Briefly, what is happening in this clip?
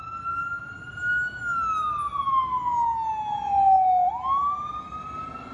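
Fire engine's siren wailing.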